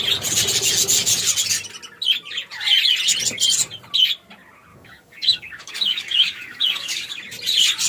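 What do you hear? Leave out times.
A flock of budgerigars chattering and chirping in fast, dense twitters, with wings fluttering now and then as birds fly between perches.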